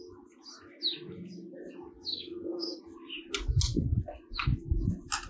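Small birds chirping in short high calls, with a faint steady hum underneath. From a little past halfway, a run of sharp clicks and knocks of parts being handled, the loudest sounds here.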